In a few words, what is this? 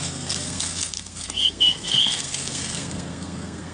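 leaf rustling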